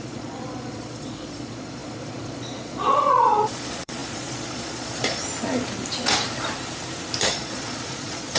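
Small pieces of ground chana dal paste frying in hot oil in a kadhai, a steady sizzle, with a wire skimmer knocking against the pan four times in the second half. A short meow-like call sounds about three seconds in.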